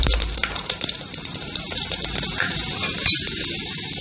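Cumin and fenugreek seeds sizzling in hot oil in an aluminium pressure cooker, with a fine hiss and scattered sharp crackles, one louder a little over three seconds in. This is the tempering (tadka) stage, the whole spices frying in the oil.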